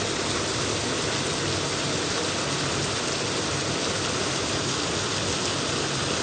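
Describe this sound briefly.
Heavy rain falling steadily on a paved street and parked cars, a continuous even hiss of rain that does not let up.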